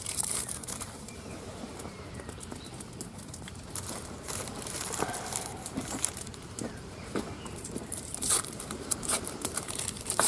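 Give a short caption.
Plastic food packaging crinkling and rustling in irregular bursts as it is handled, with scattered light clicks and knocks.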